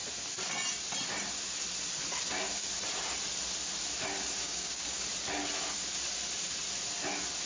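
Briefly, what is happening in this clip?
Steam locomotive standing with steam hissing steadily.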